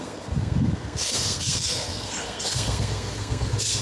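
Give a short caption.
Hand massage on a man's head and face.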